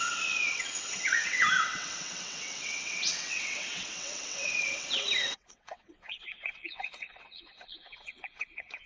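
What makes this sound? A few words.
birds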